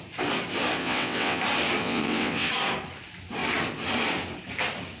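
Rough rasping, rubbing strokes of a hand tool worked against the fibre-cement (Hardiflex) ceiling boards, in an uneven run that is loudest a little past the middle and thins out near the end.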